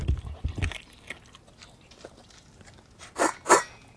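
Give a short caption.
A pit bull–German Shepherd mix dog chewing and crunching raw meat and chicken feet.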